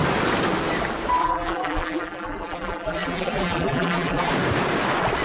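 Sea waves washing in and ebbing: one swell at the start, then another building to a peak about five seconds in.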